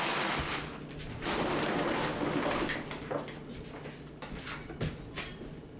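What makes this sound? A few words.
plastic bag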